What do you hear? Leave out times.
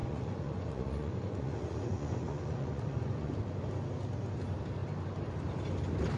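NABI 416.15 transit bus under way: a steady diesel engine drone with road noise, and a faint whine that comes and goes.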